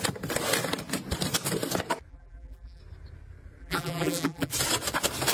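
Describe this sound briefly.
Clatter and scraping of glass jars, plastic containers and fruit being handled and set onto refrigerator shelves, a turntable and a produce drawer: many short knocks and clicks.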